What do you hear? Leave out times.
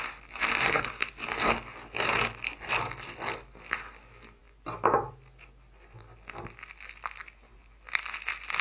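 A sharp knife sawing through the crisp crust of a freshly baked, still-hot loaf of bread, the crust crackling and crunching in several bursts with pauses between, a sign of a well-baked crunchy crust.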